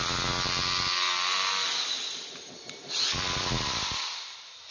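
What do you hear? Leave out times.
Electric drills boring holes into a cement-plastered masonry parapet for railing base plates.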